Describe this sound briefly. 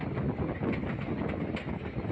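Podi Menike passenger train running along the track, heard from a carriage door: a steady rumble of wheels on rails with a continuous clickety-clack of rail joints.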